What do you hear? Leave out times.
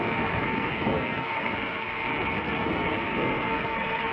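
Steady rolling rumble of a bicycle riding along a cracked asphalt path, picked up by a handlebar-mounted camera.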